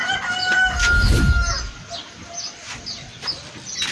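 A rooster crowing once: one long call of about a second and a half, beginning just after the start, with a low rumble under its middle. Small birds chirp faintly in the second half.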